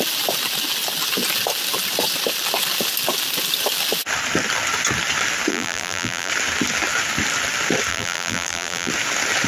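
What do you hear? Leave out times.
Steady rain from Hurricane Hilary's remnants, with many individual drops ticking close by, over the rush of floodwater running through the arroyo.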